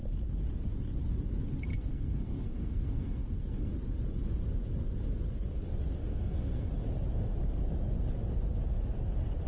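Wind buffeting the microphone: a loud, steady low rumble with no speech over it.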